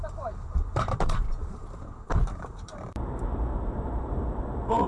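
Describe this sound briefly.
Car cabin sound with a low rumble, broken by several sharp knocks and clatters and by short voice exclamations.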